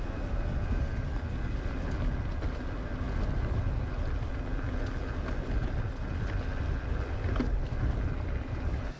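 Strong wind buffeting the microphone of a moving mountain biker, a heavy low rumble. It drops away abruptly about eight and a half seconds in.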